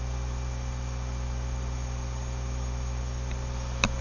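Steady low electrical hum with faint hiss, the background noise of the voice-over recording, with a single sharp click about four seconds in.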